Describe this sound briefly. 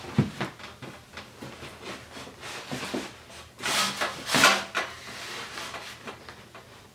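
Rigid seat-back shell of a BMW Z3 M sport seat being pushed and tugged by gloved hands: irregular knocks, scrapes and rattles.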